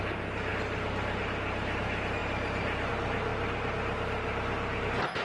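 LS compact tractor's diesel engine running steadily while the loader hydraulics raise the snowplow on its mount; the sound cuts off near the end.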